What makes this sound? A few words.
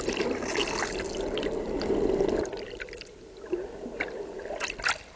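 water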